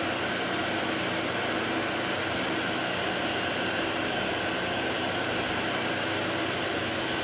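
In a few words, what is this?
hand dryer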